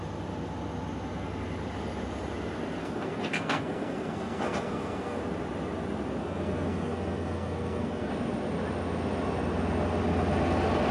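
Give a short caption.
Long Island Rail Road bilevel C3 passenger coaches rolling slowly along the platform, their wheels squealing with thin high steady tones over a low drone.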